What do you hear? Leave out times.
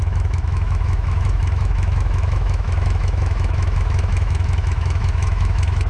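Aeronca Champ's engine and propeller idling steadily.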